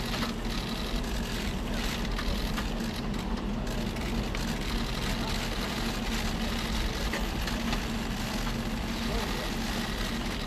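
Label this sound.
ambient noise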